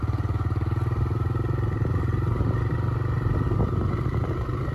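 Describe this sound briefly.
Motorcycle engine running steadily while riding along a rough dirt road, heard from the bike itself.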